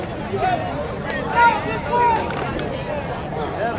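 Spectators' voices in football stadium stands: several people talking and calling out over a general crowd murmur.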